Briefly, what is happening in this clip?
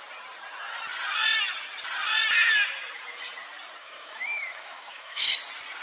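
A dove cooing.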